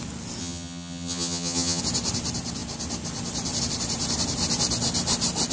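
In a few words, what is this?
colored pencil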